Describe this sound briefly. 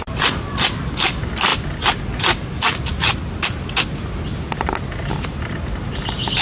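Knife cutting through crocodile tail hide.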